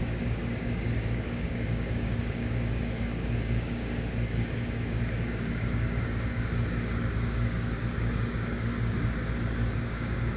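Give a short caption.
Steady low machine hum with a hiss over it, unchanging throughout.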